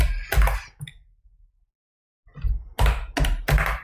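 Computer keyboard keystrokes: a few taps at the start, a pause of about a second and a half, then a quick run of five or six keystrokes near the end as the code is edited and re-run.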